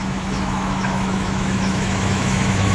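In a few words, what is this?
machine hum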